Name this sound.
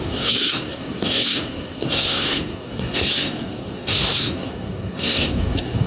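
broom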